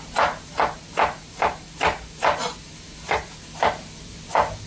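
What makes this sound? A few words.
knife chopping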